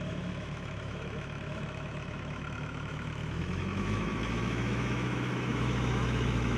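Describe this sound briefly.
Old JCB backhoe loader's diesel engine running while the loader bucket scoops and lifts sand. The engine speed steps up and down several times as the load changes.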